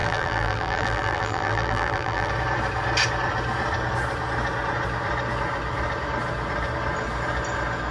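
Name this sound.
hum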